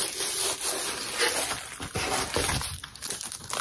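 A rolled diamond painting canvas rustling and crinkling as it is unrolled and smoothed out by hand, with louder rustles near the end.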